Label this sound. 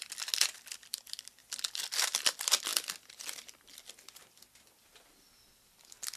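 card wrappers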